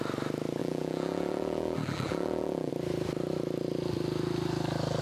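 A single-cylinder four-stroke dual-sport motorcycle engine idling steadily close by. A second dirt bike rides up toward it, its engine note swelling about one and a half seconds in and then dropping near the end as the rider lets off the throttle for the quick-stop drill.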